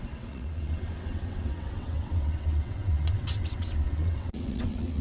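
Low, steady rumble of a passenger train running, heard from inside a sleeper berth, with a few short clicks about three seconds in.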